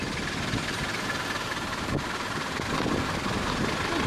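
Safari vehicle's engine idling with a steady low rumble, with a sharp knock about two seconds in and a few lighter knocks soon after.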